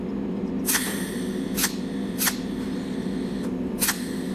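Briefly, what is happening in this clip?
Cold welding machine laying spot welds with its tungsten torch.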